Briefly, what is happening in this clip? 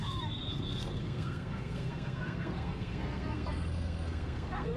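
Steady rumble of passing road traffic, with scattered snatches of people's voices over it.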